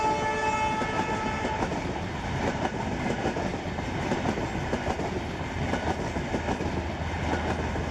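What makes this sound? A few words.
passenger train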